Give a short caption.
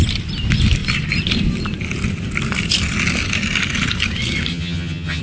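Small remote-control toy jeep driving over loose gravel: its plastic wheels crackle and tick on the stones, over a steady low rumble.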